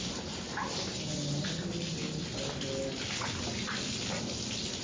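Running water, heard as a steady hiss.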